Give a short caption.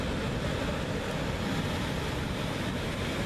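Surf breaking over a rocky reef and washing through the rocks as foam, with wind buffeting the microphone.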